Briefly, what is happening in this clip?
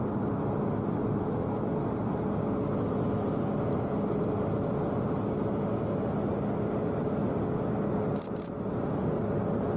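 Steady jet engine noise from a Boeing 787-9 Dreamliner flying a display pass.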